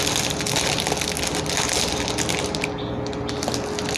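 Thin plastic bag crinkling and rustling as ripe bananas inside it are pressed and mashed with a glass bottle, in a run of small crackles.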